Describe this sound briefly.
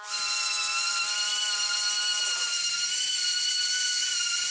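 Cordless electric hand planer making repeated passes along a pine board, its high whine wavering and cutting off between passes.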